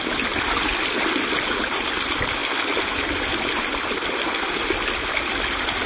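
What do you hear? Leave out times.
Shallow river water running over rocks.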